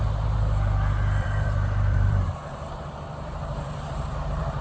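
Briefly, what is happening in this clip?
Heavy diesel engine of earthmoving machinery running under load.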